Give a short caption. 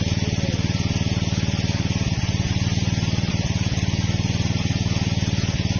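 Motor-driven water pump running steadily, with a continuous hiss of pumped water.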